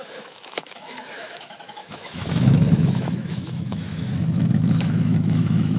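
A pickup truck's engine starts about two seconds in, revs briefly, then settles into a steady idle.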